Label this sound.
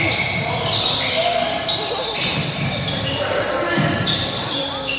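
referee whistle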